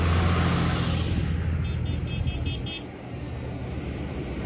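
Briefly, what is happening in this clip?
A John Deere tractor's diesel engine approaching and driving close past.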